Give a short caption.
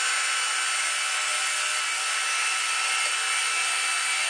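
Milling machine spindle and cutter running steadily as it skims about 0.2 mm off the mating faces of a cylinder head's camshaft bearing caps, so that the cam bore can be line-bored true.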